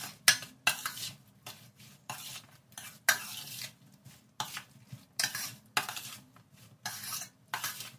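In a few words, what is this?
spoon and bowl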